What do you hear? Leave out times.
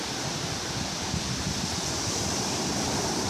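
Surf breaking and washing up a sandy beach.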